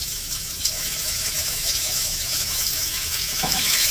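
Flour-dredged ground-beef patties sizzling in hot oil in a frying pan: a steady hiss with fine crackles that grows a little louder near the end. A brief scrape of the spatula in the pan comes about three and a half seconds in.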